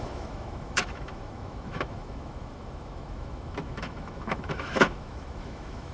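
A few scattered light clicks and knocks over a low steady background noise.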